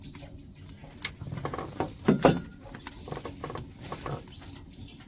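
Fire crackling in a small glass-paneled wood-burning stove, with scattered sharp pops and a couple of louder knocks about two seconds in.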